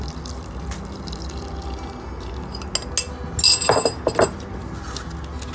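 Melted butter poured from a small glass bowl into mashed potatoes, then a few sharp clinks of a metal fork against the glass bowl a little past halfway as the bowl is set down.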